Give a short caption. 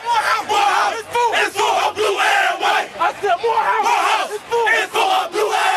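A crowd of young men shouting and chanting together, loud, with many voices overlapping.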